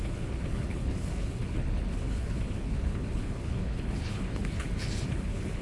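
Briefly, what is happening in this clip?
Car road and engine noise heard from inside the cabin while driving slowly along a paved road, a steady low rumble.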